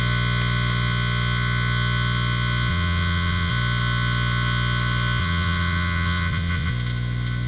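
Microwave oven running with a light bulb burning inside it: a loud, steady electrical hum with a high buzzing whine on top. The high buzz softens about six seconds in.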